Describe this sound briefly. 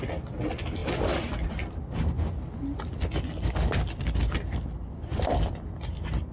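Hands working potting soil and plastic pots while transplanting a seedling from a plastic cup into a one-gallon plastic nursery pot: scattered rustling, soil crumbling and light taps.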